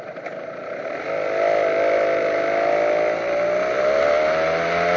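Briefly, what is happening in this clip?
Honda NSR150's two-stroke motorcycle engine idling steadily.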